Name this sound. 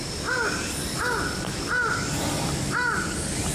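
crow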